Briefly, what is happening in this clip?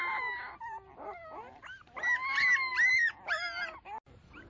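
Newborn puppy whimpering and crying in high, wavering yelps, one after another.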